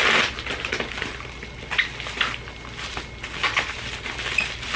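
Thick plastic courier mailer and bubble wrap crinkling and rustling as they are pulled and torn at by hand. A loud rustle comes right at the start, then scattered sharp crackles.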